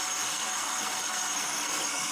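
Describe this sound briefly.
A lathe toolpost spindle's motor starts up and is stepped up in speed several times.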